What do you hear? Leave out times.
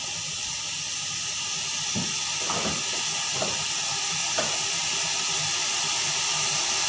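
Electric kettle heating water.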